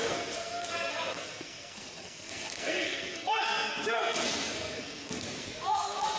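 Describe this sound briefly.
Rubber dodgeballs bouncing and smacking off the hardwood gym floor and players at irregular moments, with short sneaker squeaks and players' voices, all echoing in a large gym.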